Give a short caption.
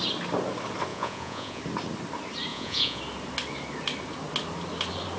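Birds chirping in short falling calls, with scattered sharp clicks throughout.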